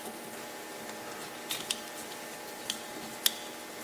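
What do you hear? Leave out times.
Light, scattered metal clicks and ticks, about seven in all, from small screws and a hex key being worked while the screws are tightened down into the slider mount's stainless steel plate. A faint steady hum lies underneath.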